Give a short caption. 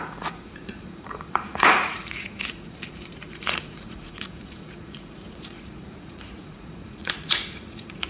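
Store-bought slime squelching and making small wet pops as it is squeezed out of a soft plastic bottle into a glass bowl. Sharp clicks and crinkles come from handling the plastic bottle.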